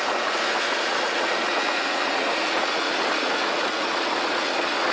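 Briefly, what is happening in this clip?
Motorcycle engine running steadily at cruising speed on the open road, mixed with heavy wind rush on the handlebar-mounted camera's microphone.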